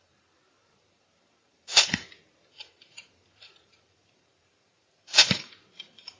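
Two suppressed .308 Winchester rifle shots with subsonic ammunition, about three and a half seconds apart, each a sharp report with a second crack just after it. Each shot is followed by a few lighter metallic clicks of the bolt being cycled.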